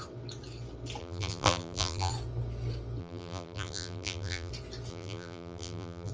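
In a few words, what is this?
chewing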